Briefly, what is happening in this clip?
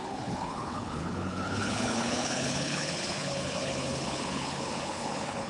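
Ambulance siren wailing, its pitch sweeping slowly up and down.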